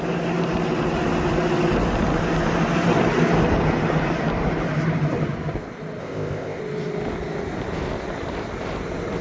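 Chevrolet Camaro SS V8 running in traffic. It grows louder toward the middle, then drops off suddenly about five and a half seconds in and runs on more quietly.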